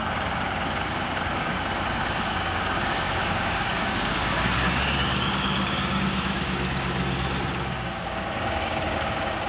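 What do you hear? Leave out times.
Heavy-haulage truck's diesel engine idling steadily with a clattering note.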